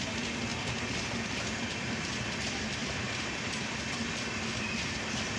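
Passenger trains running side by side on adjacent tracks: a steady rumble and rush of steel wheels on rail, with faint quick clicking of the wheels over rail joints.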